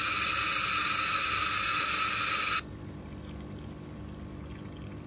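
Electric coffee grinder running with a loud, steady grinding noise that cuts off sharply about two and a half seconds in. Then a steady, quieter hum from an espresso machine's pump as a shot of espresso pours.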